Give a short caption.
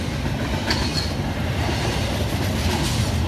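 Double-stack intermodal freight train's container well cars passing close by: a steady rumble of steel wheels on rail, with a regular clickety-clack as the wheels cross rail joints.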